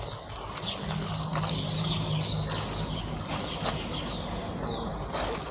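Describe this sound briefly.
Birds chirping and calling over faint outdoor ambience.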